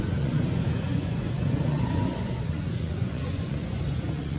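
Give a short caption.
Steady low outdoor rumble.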